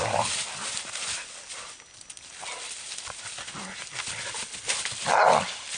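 Entlebucher mountain dogs play-fighting in dry fallen leaves: leaves rustling and crunching under their paws, with brief dog noises at the start and one loud, short bark about five seconds in.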